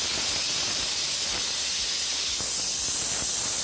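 Pressure cooker venting steam through its whistle valve in a steady hiss, a sign that it is at full pressure while the dal cooks.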